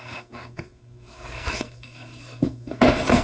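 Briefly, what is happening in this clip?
Handling noises with scattered clicks and a few knocks and thumps on a hard surface.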